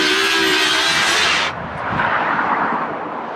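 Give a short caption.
Cordless power saw cutting through a wooden board, running with a steady motor hum whose pitch shifts a little under load.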